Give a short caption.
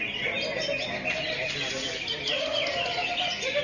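Many caged greater green leafbirds (cucak hijau) singing at once: a dense, unbroken chorus of high, rapid chirps and trills, with people's voices murmuring underneath.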